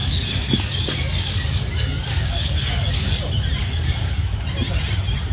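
Baby macaque giving repeated high-pitched, wavering squeaks, over a steady low rumble.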